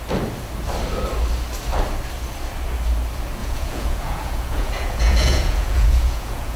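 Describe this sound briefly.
Steady low room rumble with a few soft knocks and low thumps.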